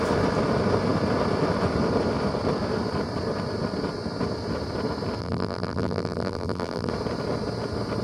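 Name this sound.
oil burner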